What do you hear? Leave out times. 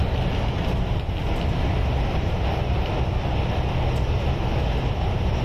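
Steady running noise inside an MTR Tung Chung Line train carriage travelling at speed.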